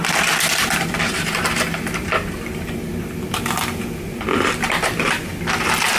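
Plastic cookie tray and wrapper crinkling as a cookie is taken out, then crisp cookie crunching in short crackly bites as a Fruity Crisp Oreo sandwich cookie is bitten and chewed.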